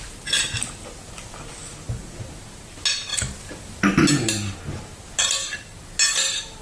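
Metal spoon clinking and scraping against a ceramic plate several times as rice and plantain are cut and scooped, with a brief vocal sound from the eater about halfway through.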